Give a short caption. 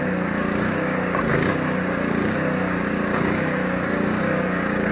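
Gas pressure washer's small engine running steadily after being started.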